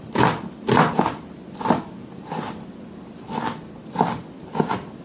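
Chinese cleaver chopping an onion on a plastic cutting board: about ten sharp knocks of the blade, unevenly spaced.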